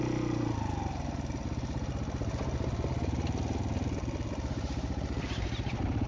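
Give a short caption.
Off-road motorcycle engine running under load.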